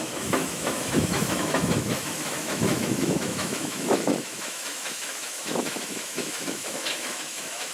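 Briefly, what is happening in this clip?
1921 Kelly Springfield steam roller's steam engine hissing steam as it is worked.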